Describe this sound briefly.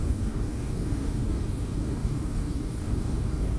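Boeing 757-200 cabin noise heard from a seat over the wing during the descent to land: a steady low rumble of the turbofan engines and airflow, unchanging throughout.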